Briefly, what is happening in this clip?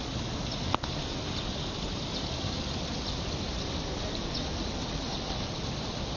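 Steady splashing of pool fountain water.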